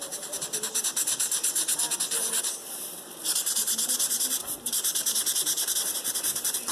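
Quick back-and-forth scribbling of a pen or marker tip on paper, drawing in grass, with many strokes a second. The scribbling stops for about half a second around three seconds in, then carries on.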